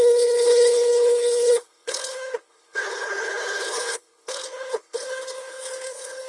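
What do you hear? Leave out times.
Small CNC milling machine running, its spindle and cutter milling a round pocket in an aluminium block: a steady whining tone over a cutting hiss.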